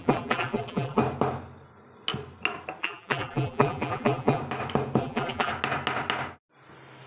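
Pestle pounding tulsi leaves, black pepper and cloves in a stone mortar: quick, even knocks about five a second, in three runs with two short breaks, stopping abruptly near the end.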